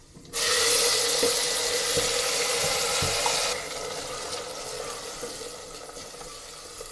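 Ground tomato, onion and green-chilli paste hitting hot oil in a pressure cooker: a sudden loud sizzling hiss about half a second in, which drops back after about three seconds and keeps fading as it is stirred with a wooden spatula.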